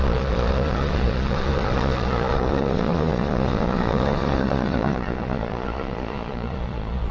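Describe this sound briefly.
A fast freight train rushing past on the near track.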